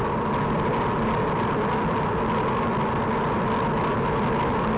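Steady, loud rush of wind and road noise from travelling along a road, with a constant hum underneath.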